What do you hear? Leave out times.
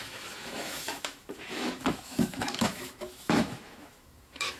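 A cardboard box and a cotton dust bag being handled during unpacking: rustling with scattered taps and knocks.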